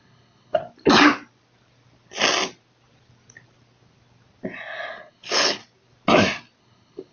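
A person sneezing and coughing: about six short, sharp bursts of breath over several seconds, the loudest about half a second in.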